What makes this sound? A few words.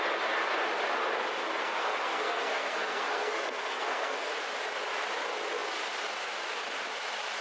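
wind and sea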